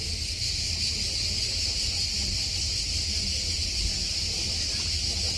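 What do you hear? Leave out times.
Cicadas singing as one steady, unbroken high-pitched drone.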